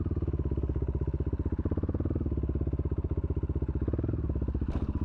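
KTM 500 EXC-F supermoto's single-cylinder four-stroke engine running at low, steady revs, with a fast, even pulse, as the bike is ridden slowly.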